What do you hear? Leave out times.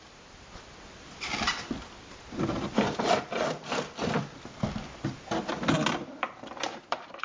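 Handling noise from unboxing an RC boat: irregular bursts of rustling and rubbing as the hull and its lift-off canopy are moved about among cardboard and plastic packing.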